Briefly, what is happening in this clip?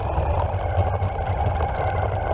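Evolve Carbon GT electric skateboard riding over grass: its belt-driven motors whine, the pitch rising and falling with speed, over a steady low rumble.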